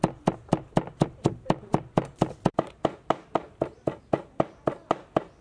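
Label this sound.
knife chopping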